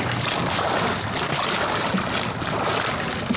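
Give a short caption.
Water splashing and churning from a swimmer's front-crawl arm strokes close by, in irregular splashes.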